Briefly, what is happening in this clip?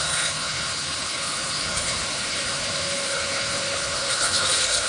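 Angle grinder running with a steady whine, its disc grinding down bolt heads to round them so they can't be unscrewed, in repeated bursts of harsh, high grinding noise.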